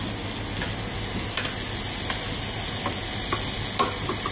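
Seared bone-in chicken legs and sautéed vegetables sizzling steadily in a hot frying pan as the chicken is put back in, with a few light metallic clicks of a spoon against the pan and plate, the sharpest about four seconds in.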